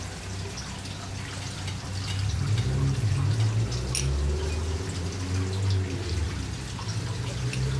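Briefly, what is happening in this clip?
Oiled portobello mushroom caps sizzling on a hot gas grill grate.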